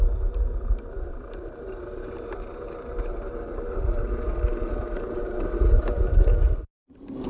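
RC crawler truck's 370 electric motor and gearbox whining steadily as it creeps over dry dirt and rocks, with light ticks of gravel and gusts of wind rumbling on the microphone. The sound cuts out abruptly for a moment about six and a half seconds in.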